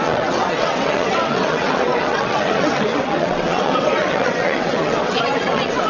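Crowd chatter: many voices talking over one another, steady throughout, with no single voice standing out clearly.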